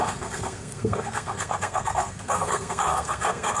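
Pastel pencil scratching on pastel paper: a Faber-Castell Pitt pencil shading in short, soft strokes, a little over one a second.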